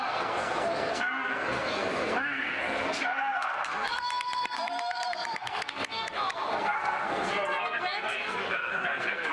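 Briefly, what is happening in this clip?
A man's voice amplified through a handheld megaphone, buzzy and hard to make out.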